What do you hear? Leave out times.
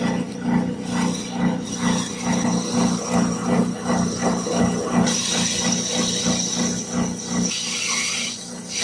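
Metal lathe drilling into a spinning brass cylinder with a large twist drill.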